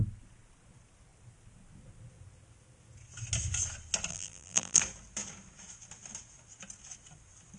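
A sharp knock just after the start, then a quick run of light clicks and taps from about three and a half to five and a half seconds, fewer after that. These are the knocks of a plastic wall box and trim frame being handled and fitted against drywall around a fridge water line.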